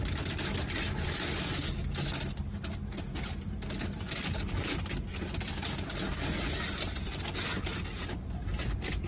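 Brown paper takeout bag rustling and crinkling in irregular bursts as food is pulled out of it, over a steady low rumble.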